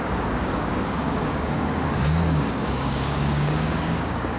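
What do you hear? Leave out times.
Road traffic: a steady rush of passing cars.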